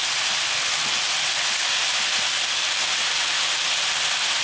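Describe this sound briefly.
Bracken fern stems sizzling steadily in perilla oil in a frying pan as they are stir-fried.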